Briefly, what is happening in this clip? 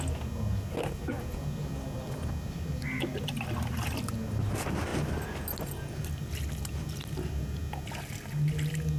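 Hand work planting okra seedlings in garden soil: scattered knocks and rustles.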